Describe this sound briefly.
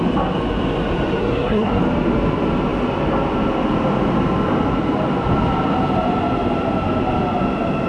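Driverless metro train running underway, its steady rumble heard from inside the car.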